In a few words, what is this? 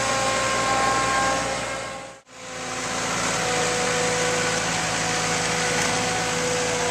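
skid-steer loader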